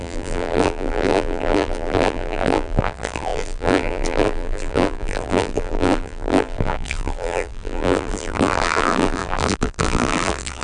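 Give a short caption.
Crushed ice with passion fruit pulp being chewed, a dense run of rapid, crisp crunches, with a metal spoon scraping and scooping in the bowl between bites.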